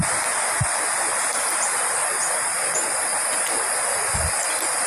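Steady outdoor background hiss with a thin, high, even drone, and a couple of soft low thumps at the start and about four and a half seconds in.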